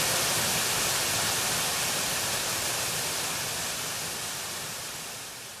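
Water rushing steadily over a small rocky cascade in a stream, fading out gradually toward the end.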